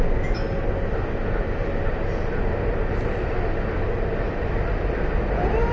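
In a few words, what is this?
train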